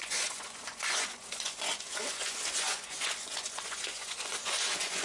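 Aluminium foil and paper wrapping being pulled open by hands in nitrile gloves, crinkling in irregular bursts.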